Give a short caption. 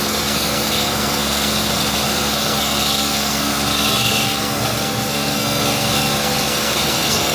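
Homemade CNC milling machine cutting a plate with an end mill under flood coolant: steady spindle and cutting noise.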